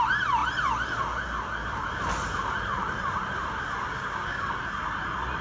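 Fire engine siren sounding a fast yelp, its pitch sweeping up and down about three times a second, loud at first and then fading, over low road-traffic rumble.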